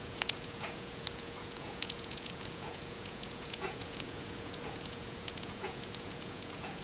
Sound effects > Objects / House appliances
crackling seeds
Seeds are popping / snapping / crackling, emittting their high-pitched clicks, just after they got roasted. In the background, the regular tic-tac of a wall clock. 2 x EM272 Micbooster mics, Tascam FR-AV2
click, crack, crackle, pop, roast, seeds, snap, snapping